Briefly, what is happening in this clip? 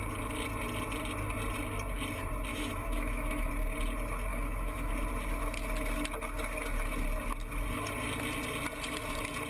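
Off-road vehicle's engine running steadily as it drives a rough dirt track.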